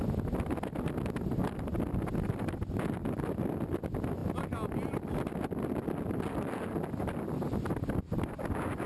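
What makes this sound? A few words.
wind noise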